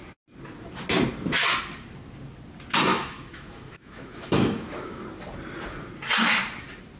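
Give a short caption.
Airsoft replica of a Walther P22 pistol firing about eight shots at irregular intervals, each a sharp pop, some shots following close behind one another.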